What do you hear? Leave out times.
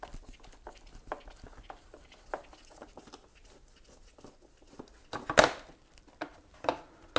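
An electric unicycle's hard plastic shell being worked on with a screwdriver: irregular clicks, taps and knocks of plastic parts and tools, with quieter rubbing and scraping in between.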